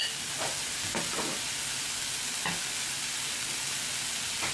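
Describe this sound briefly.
Food sizzling on the grill plate of an electric hot pot, a steady hiss with the broth at a boil. A few sharp clicks of tongs against a ceramic bowl.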